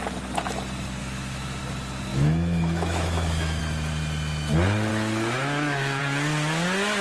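Off-road crawler's engine working under load as the vehicle climbs a rocky step: held at steady revs, then revved up sharply about two seconds in, again about four and a half seconds in, and climbing higher near the end.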